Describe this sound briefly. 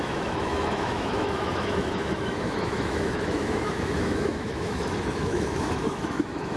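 Freight cars of a passing CSX train (tank cars, boxcars and hoppers) rolling by at close range: a loud, steady rumble of steel wheels on the rails.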